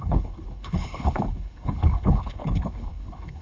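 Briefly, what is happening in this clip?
Water lapping and sloshing against a kayak hull, an uneven low rumble that rises and falls.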